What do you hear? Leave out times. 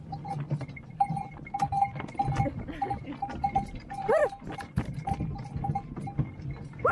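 A bell on a sleigh horse's harness ringing on and off as the horse trots through snow, over irregular clicking and rattling from the moving sleigh.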